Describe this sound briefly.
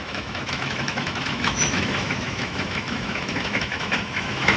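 HO-scale model freight cars rolling along sectional track, their metal wheels clicking over the rail joints in a steady run of clicks.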